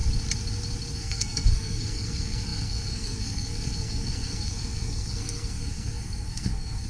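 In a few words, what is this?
seat motor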